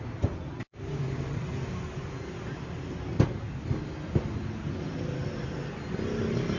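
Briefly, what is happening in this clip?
Steady street traffic noise with a few sharp, separate knocks of a cleaver chopping roast duck on a wooden chopping block.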